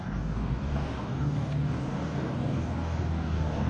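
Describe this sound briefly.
Mercedes-Benz OF-1722M city bus's diesel engine running under load, heard from inside the passenger cabin with rattles and road noise.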